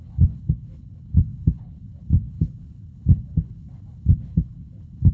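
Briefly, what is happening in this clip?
Heartbeat sound, a slow steady lub-dub.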